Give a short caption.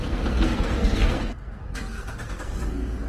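Ford F-150 pickup's engine starting and running, its pitch shifting as it moves off. After an abrupt drop in level, the truck drives in from a distance as a quieter, steady engine hum.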